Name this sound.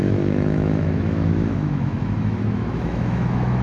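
traffic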